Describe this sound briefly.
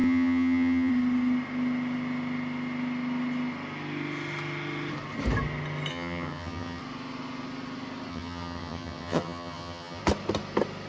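Press brake bending steel plate.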